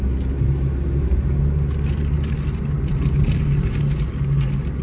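Vehicle engine and road noise while driving: a steady low rumble, with a slightly higher hum that comes and goes over and over.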